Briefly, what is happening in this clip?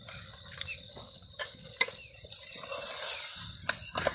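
A steady, high-pitched insect chorus, with scattered sharp clicks and knocks of a steel ladle against a steel cooking pot as curry is stirred.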